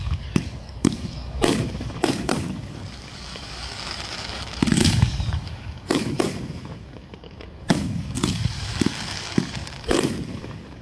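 Aerial firework shells bursting: about a dozen sharp booms at irregular intervals, with a softer hiss between them.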